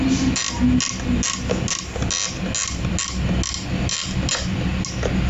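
Temperature dial of a Sokany steam iron being turned by hand, giving a regular run of about eleven light clicks, roughly two a second, that stop about four and a half seconds in.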